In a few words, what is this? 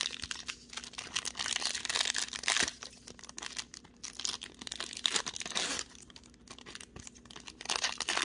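card pack wrapper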